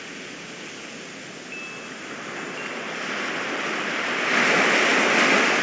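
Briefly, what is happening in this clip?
Ocean surf: waves washing in and drawing back in slow swells, about six of them, some louder than others.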